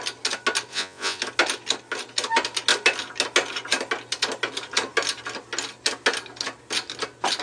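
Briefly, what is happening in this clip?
Homemade hydraulic shop press being worked to bend a red-hot steel strap into a U-shaped clevis in a jig. A few scattered clicks and knocks come first.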